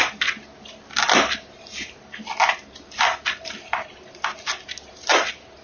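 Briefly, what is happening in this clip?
Boots treading on crushed fruit and snacks on a hard floor.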